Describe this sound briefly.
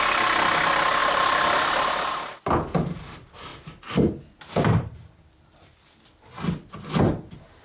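A power saw cutting through a barn board.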